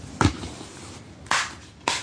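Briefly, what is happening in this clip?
A plastic DVD case and its paper inserts being handled and closed: a string of sharp clicks and knocks over a low hiss.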